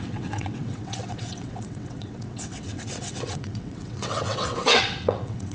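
Kitchen knife slicing and scraping through raw chicken on a wooden cutting board, faint and scratchy, with a sharp knock on the board about four and a half seconds in, then a lighter tap.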